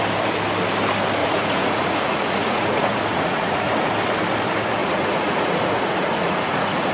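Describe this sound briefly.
Small creek rushing over shallow riffles: a steady, even rush of water.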